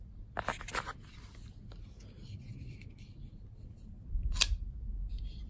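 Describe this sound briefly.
Hands opening a cardboard knife box: scraping and rustling of the card lid and the polishing cloth inside, with several sharp clicks and taps.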